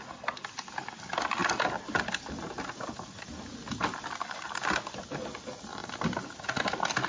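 Clear plastic blister packaging crinkling and crackling as hands squeeze and pull at it to get the accessories out, in irregular bursts of sharp crackles.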